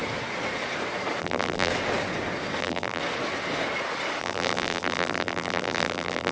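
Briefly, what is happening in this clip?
Narrow-gauge train running along the track: a steady rumble with irregular clicking of the wheels over the rail joints.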